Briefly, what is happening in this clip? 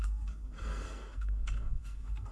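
Computer keyboard typing: a run of irregular key clicks as code is entered.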